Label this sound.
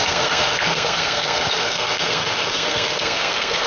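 frying oil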